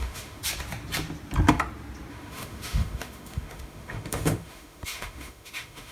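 Interior door with a chrome lever handle being opened: a series of light clicks and knocks from the handle and latch, the loudest about one and a half seconds in.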